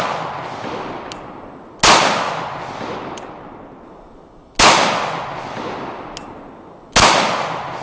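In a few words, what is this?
pistol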